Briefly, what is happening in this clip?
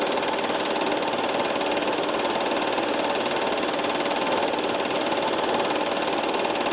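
Film projector running: a steady mechanical whirr and clatter with a constant hum that does not change for the length of the reel.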